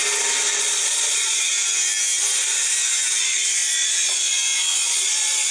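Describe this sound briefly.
Angle grinder cutting into a stainless steel lorry silencer pipe.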